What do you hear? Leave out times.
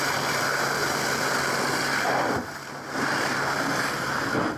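Fire hose stream hissing as it soaks smouldering debris during mop-up, with a steady low hum underneath.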